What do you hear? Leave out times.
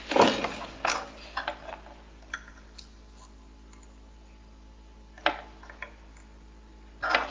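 Small clicks, taps and handling noises from a soldering iron, solder wire and a small circuit board on a wooden desk.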